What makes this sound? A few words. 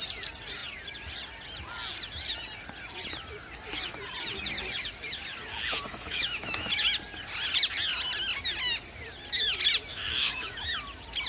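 birds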